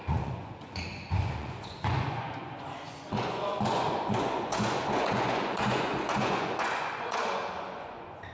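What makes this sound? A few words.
squash ball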